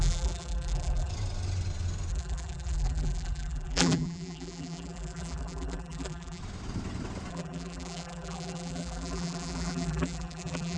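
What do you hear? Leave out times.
1930 Ford Model A's four-cylinder flathead engine idling steadily just after starting.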